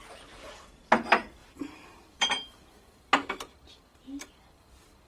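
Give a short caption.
Stemmed wine glasses being set down upside down on a wooden shelf, one after another.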